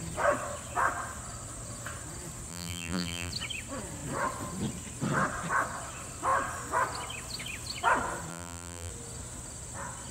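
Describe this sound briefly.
Short animal calls, barks or caws, come one at a time at irregular intervals throughout.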